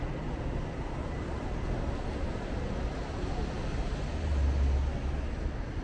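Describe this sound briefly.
Street traffic noise: a steady wash of passing vehicles.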